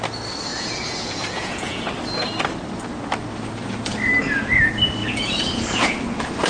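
Wild birds chirping and whistling in the tree canopy, with a few sharp clacks about six and a half seconds in as the portaledge frame is worked into place.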